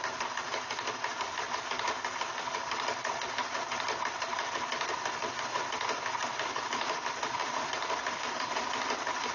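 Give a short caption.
Hasler Bern RT9 railway tachograph running, its mechanism making a fast, even mechanical ticking over a faint steady tone as it records speed and time on wax-coated paper.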